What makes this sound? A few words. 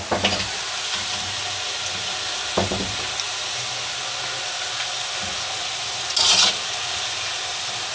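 deep frying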